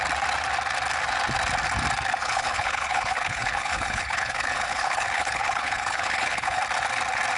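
A toy army helicopter pushed by hand, giving a steady mechanical whirring as its rotor spins, with a few soft low knocks.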